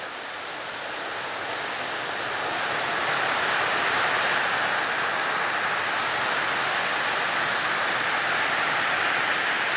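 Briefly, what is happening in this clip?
Twin J79 turbojets of an F-4EJ Kai Phantom II running at high power on the runway: a loud, steady jet roar.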